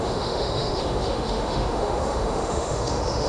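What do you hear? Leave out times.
Birds chirping in quick runs of short, high notes, over a steady low rush of outdoor background noise.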